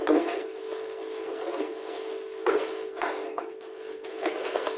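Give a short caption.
Cardboard gift box being handled and opened by hand: rustling and scraping of the box and its contents, with several sharp clicks and knocks.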